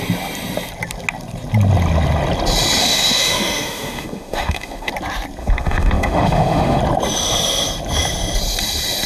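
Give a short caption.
Scuba diver breathing through a regulator underwater.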